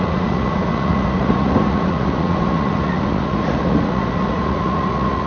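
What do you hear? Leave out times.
Tobu 8000 series electric train running at a steady speed, heard from inside the motor car: constant running noise with a motor whine that drifts only slightly in pitch, and a few light knocks from the wheels.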